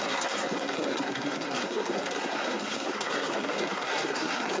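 Engine of a Bucyrus-Erie 15-B crawler excavator running steadily with a fast, rough clatter.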